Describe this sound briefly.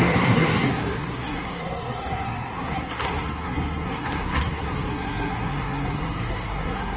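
Diesel garbage truck's engine running steadily as the truck moves slowly along.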